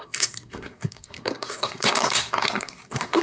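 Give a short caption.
Mouth sounds of chewing candy chunks.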